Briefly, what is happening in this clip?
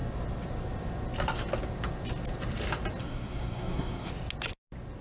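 Small metal hardware.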